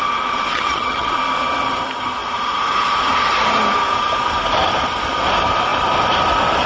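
Motorcycle engine running at a steady cruise of about 35 km/h, with wind and road noise and a steady whine over it.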